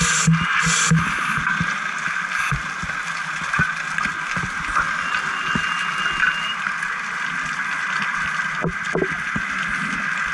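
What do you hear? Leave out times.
Underwater ambience picked up through a diving camera's housing.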